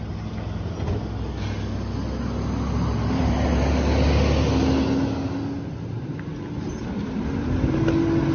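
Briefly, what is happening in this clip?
Rear-loader garbage truck's diesel engine running.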